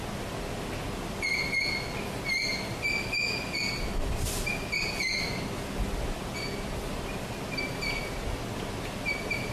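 Chalk squeaking on a blackboard as words are written: a run of short, high squeaks in quick succession. They come thickest in the first half and grow sparser and fainter after about six seconds.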